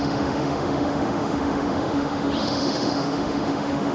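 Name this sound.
songbird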